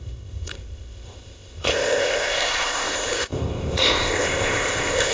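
A sharp crack about one and a half seconds in, then the steady whir of a small DIY robot car's toy DC motor running. After a brief break comes a sharp hand clap, the trigger for the car's sound sensor, and the motor runs on with a faint steady whine.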